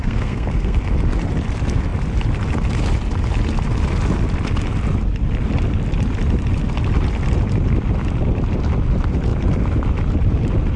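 Wind buffeting the microphone of a mountain bike riding at speed on a gravel track, with tyres rumbling over the gravel and many small rattling clicks.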